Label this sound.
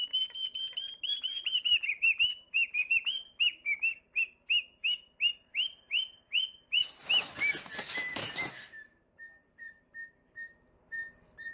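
bird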